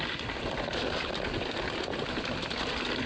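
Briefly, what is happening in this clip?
Mountain bike riding over a rough gravel and dirt track, picked up by a handlebar-mounted camera: tyres crunching over stones with a constant rattle and clatter of the bike over the bumps.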